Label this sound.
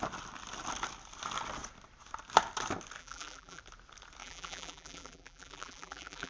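plastic packaging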